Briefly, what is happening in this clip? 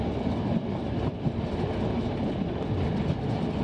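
Passenger train running along the line, heard from the ride.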